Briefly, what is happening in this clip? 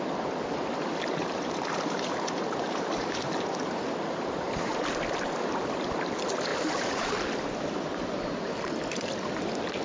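Steady rush of flowing river current.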